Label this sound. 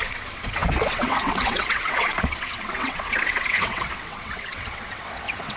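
rowing oars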